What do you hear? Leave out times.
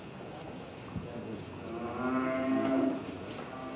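Cattle mooing.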